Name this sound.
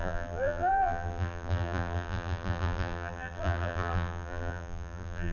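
voices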